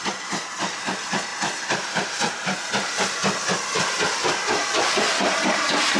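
USA S160 2-8-0 steam locomotive working along the platform with even exhaust chuffs, about four a second, growing louder as it draws close and passes.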